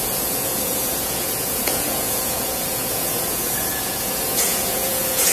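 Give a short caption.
Automatic cardboard laminating machine running: a steady airy hiss with a faint even hum underneath.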